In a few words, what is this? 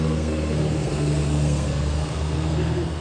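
vehicle engine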